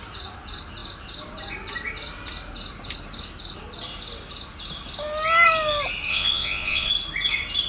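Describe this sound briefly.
Kitten meowing.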